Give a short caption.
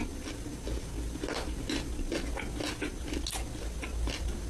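A person chewing fried pork.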